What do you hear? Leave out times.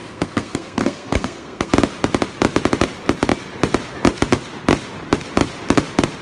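Fireworks going off.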